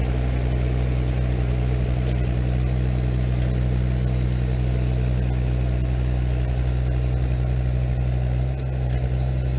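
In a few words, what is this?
crawler tractor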